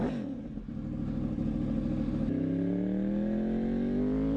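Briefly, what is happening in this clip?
Yamaha R1 motorcycle's inline-four engine pulling away from a stop.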